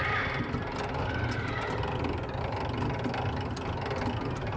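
Steady street traffic noise with vehicle engines running.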